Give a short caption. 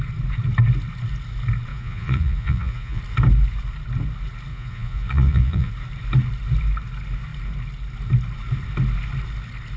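Wind and water noise aboard a J/24 keelboat sailing upwind, heeled over: a low, uneven rumble that rises and falls, with occasional sharp knocks.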